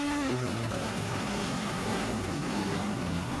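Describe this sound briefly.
Small off-road vehicle engine heard on board while riding a dirt trail.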